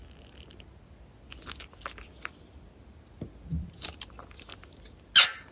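Plastic piping bag full of slime being squeezed and worked by hand: scattered faint crackles and squelches, a dull thump near the middle, then one short, loud sharp pop about five seconds in.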